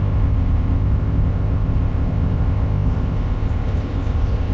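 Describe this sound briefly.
Steady road noise of a car driving, heard from inside the cabin.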